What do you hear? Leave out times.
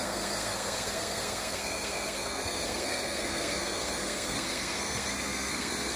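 Electric motor and all-metal geared transmission of an HG P802 radio-controlled 8x8 truck, fitted with extra gear reduction, whining steadily under load as it crawls up a steep wet grass slope.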